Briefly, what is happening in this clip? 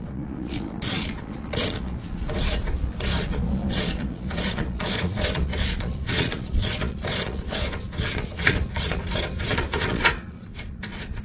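Hand ratchet clicking on the back-strokes while a suspension nut is loosened.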